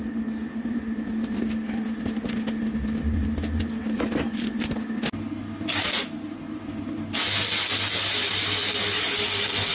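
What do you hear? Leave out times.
Gasless MIG welder arc crackling as it welds steel tube into a motorcycle sub-frame.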